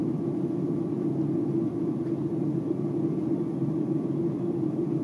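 Steady cabin drone of a jet airliner in flight, heard from inside at a window seat: an even mix of engine and airflow noise, strongest in a low hum, with no change.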